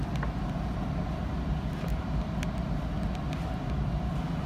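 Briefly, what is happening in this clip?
Metro train running steadily on the track, heard from inside at the front: continuous rumble of wheels on rail with a faint whine over it.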